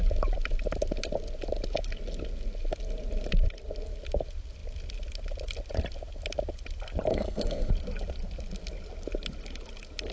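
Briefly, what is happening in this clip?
Muffled water sloshing and bubbling heard underwater at a snorkeling camera, with scattered sharp clicks and knocks.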